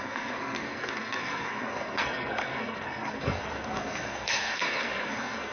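Ice hockey play in a rink: a steady hiss of skates and crowd murmur, with a sharp clack of stick and puck about two seconds in and two more in quick succession about four and a half seconds in. A dull low thud comes about halfway through.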